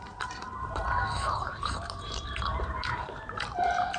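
People chewing as they eat chicken curry and rice by hand, with a few small clicks scattered through.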